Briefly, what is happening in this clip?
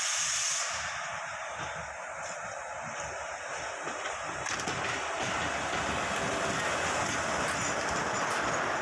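Indian Railways electric locomotive passing slowly at close range.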